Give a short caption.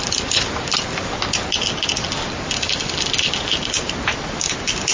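A small screwdriver is working screws out of the plastic chassis plate of a WLToys 144001 RC buggy. It makes a run of light clicks, ticks and small rattles.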